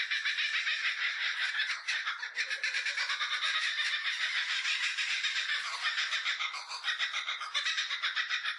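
Kookaburra's laughing call: a long, loud, unbroken run of rapid cackling notes.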